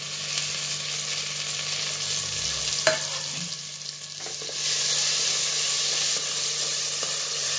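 Ginger-garlic and mint-coriander paste frying in hot ghee and oil in a pressure cooker, sizzling as it is stirred with a wooden spatula. The sizzle grows louder a little past halfway, and there is a single knock of the spatula near the middle.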